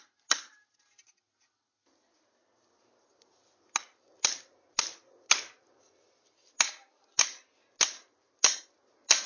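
Hammer driving a nail into a wooden plank on a stake, sharp single blows. Two blows come near the start, then after a pause of about three seconds a run of about ten blows, roughly two a second.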